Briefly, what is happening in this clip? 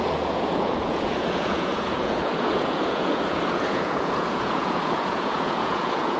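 Steady rush of a shallow river riffle flowing over rocks, an even noise with no breaks.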